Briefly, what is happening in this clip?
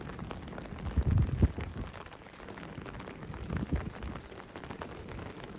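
Steady heavy rain hissing on wet pavement and buildings, with a few short low thumps scattered through it.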